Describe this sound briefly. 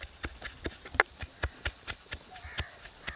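Large kitchen knife rapid-chopping sliced jalapeños on a wooden log-slice board.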